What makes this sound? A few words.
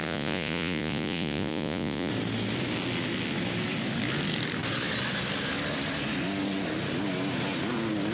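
motorcycle engine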